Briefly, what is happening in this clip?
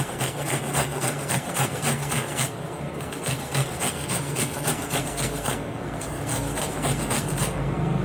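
Onion being grated on a handheld metal grater: quick rhythmic rasping strokes, stopping for a few short pauses.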